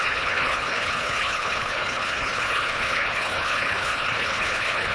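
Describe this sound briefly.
Jelcz M121M city bus's diesel engine running steadily, heard from inside the bus during a ride. Three short hisses of air, typical of air brakes, break through the drone.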